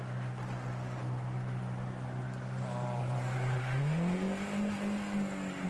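Mercury outboard jet motor running hard under load, then revving higher about three and a half seconds in as the boat pushes against the shelf ice it is stuck in.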